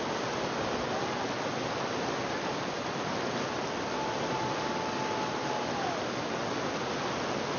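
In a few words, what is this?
rain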